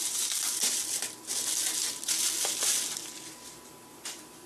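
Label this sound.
bubble wrap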